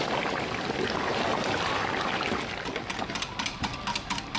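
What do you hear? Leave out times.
A wooden spatula stirs frying chicken in a large aluminium pot, with a wet, sizzling noise.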